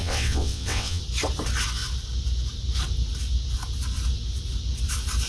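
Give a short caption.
Cardstock sheets handled and layered by hand.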